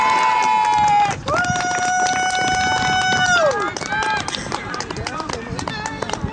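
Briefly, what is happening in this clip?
Excited shouting and cheering as a goal is scored in a football match, with two long held shouts.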